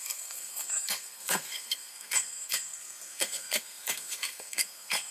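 Claw hammer striking nails in thin wooden poles: sharp, dry knocks at irregular intervals, about two a second, starting about half a second in.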